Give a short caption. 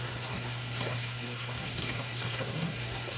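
Kitchen faucet running steadily as small humidifier parts are rinsed of descaling vinegar under it, the water splashing into a plastic tub in a stainless steel sink.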